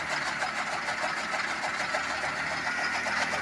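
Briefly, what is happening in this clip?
A Unique motorcycle's engine runs steadily under load, turning a chaff cutter's flywheel through its rear wheel. Over it comes the fast chatter of the cutter's blades chopping fodder stalks as they are fed in. The engine note sags and recovers a few times as bundles go through.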